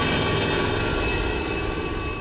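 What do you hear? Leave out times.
Road roller engine running steadily at a worksite with fresh asphalt, gradually fading away.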